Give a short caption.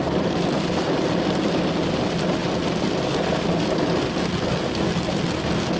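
Steady rain hitting the windshield and body of a moving car, heard from inside the cabin, over steady tyre noise on the wet road.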